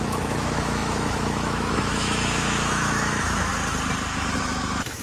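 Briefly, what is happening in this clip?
Small gasoline engine of a motorized rail bike running steadily at speed.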